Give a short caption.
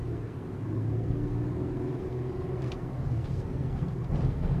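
Cab interior of a 2016 GMC Canyon pickup on the move.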